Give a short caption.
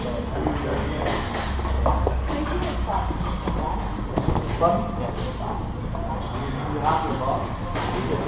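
Indistinct chatter of people in a large, echoing hall, with frequent sharp clicks and knocks close by and a low hum that comes and goes.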